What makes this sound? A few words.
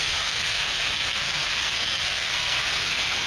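running water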